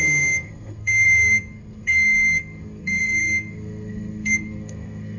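GE Spacemaker II microwave oven's running hum cuts off and its control panel beeps four times, about one a second, signalling the end of the cooking cycle, with one short extra beep a second or so later.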